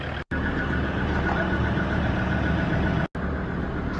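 Ford Ranger's 3.2-litre five-cylinder Duratorq turbo-diesel idling steadily, heard from the open engine bay. The sound drops out twice, briefly, where the recording is cut.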